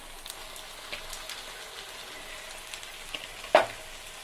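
Marinated chicken pieces sizzling in hot mustard oil in a kadhai with scattered small pops, as they are stirred with a wooden spatula. One sharp knock comes about three-quarters of the way through.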